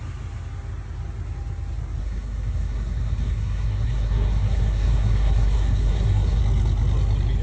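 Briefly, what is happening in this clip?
383 stroker small-block V8 of a Chevy C1500 truck, fed by Edelbrock Pro-Flo 4 multi-port fuel injection, idling smoothly and steadily with the cooling fan running.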